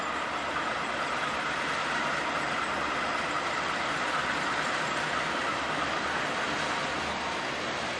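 Two GE U18C diesel-electric locomotives, re-engined with turbocharged GE 7FDL diesels, running steadily as they pull a passenger train slowly toward the listener.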